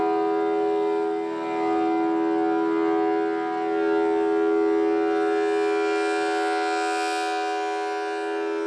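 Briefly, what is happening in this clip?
Federal Signal Thunderbolt 1000 rotating siren sounding a steady alert tone: a two-note chord of about 325 and 408 Hz from its 4/5-port chopper. As the horn turns at about 4 RPM.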